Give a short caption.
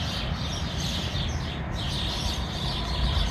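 Outdoor evening ambience: birds chirping steadily over a constant low rumble.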